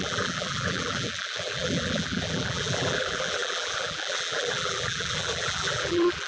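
A steady rushing noise, with one short xaphoon note near the end.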